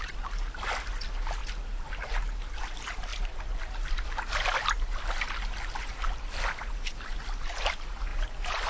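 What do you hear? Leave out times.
Water sound: irregular short sloshing surges over a steady low hum.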